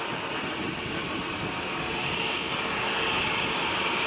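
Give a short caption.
Airbus A330neo's Rolls-Royce Trent 7000 turbofans running at taxi power as the airliner rolls slowly along the runway: a steady jet rush with a held whine.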